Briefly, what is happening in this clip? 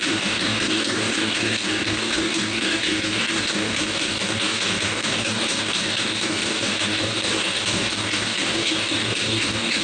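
Impulse drive running: a small electric motor whirs while the ball bearing circulates around its curved track, making a rapid, even series of clicks.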